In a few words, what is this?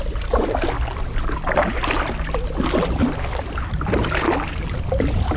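kayak paddle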